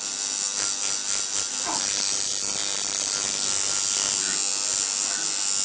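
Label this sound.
tattoo machine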